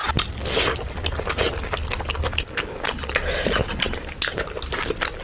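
Mukbang eating sounds: wet chewing and biting with many sharp, sticky clicks and smacks, as fingers work through saucy chicken curry and rice.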